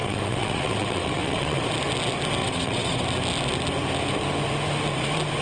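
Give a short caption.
A 450 mm quadcopter's motors and propellers buzzing in flight, heard from on board.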